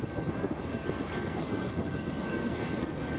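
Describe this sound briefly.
Freight train cars rolling past at track speed: a steady rumble of steel wheels on rail. Two thin, steady high-pitched tones run over it throughout.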